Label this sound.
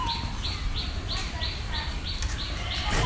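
bird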